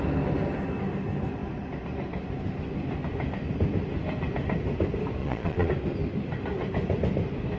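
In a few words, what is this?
freight train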